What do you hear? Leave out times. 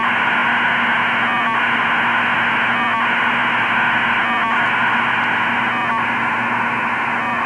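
2400-baud RTTY data signal from a balloon flight computer, heard as demodulated receiver audio: a steady, even rushing hiss.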